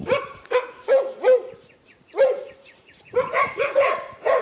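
Puppies barking in short, high yips: a quick run of four in the first second and a half, a single one, then another cluster of four before they stop near the end.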